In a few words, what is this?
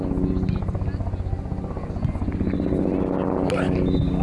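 motor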